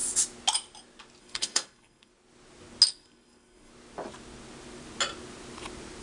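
Crown cap prised off a bottle-conditioned homebrew red ale with a bottle opener: a short hiss of escaping carbonation, showing the beer has carbed up. Small clicks follow as the cap and opener are set down, a sharp metallic clink about two and a half seconds in, then beer starts pouring into a tilted pint glass.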